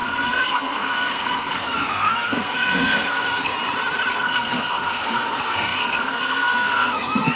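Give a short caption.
High-pitched whine of RC crawler trucks' electric motors and gearboxes driving through deep mud and water.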